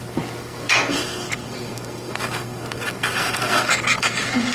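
Light handling noises while a fly bonnet is fitted over a pony's ears: soft rustling and scratching of the fabric and tack, with one sharp click about a second in.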